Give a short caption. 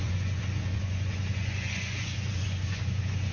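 Air-cooled VW Kombi's flat-four engine running steadily under way, heard from inside the cab with road noise.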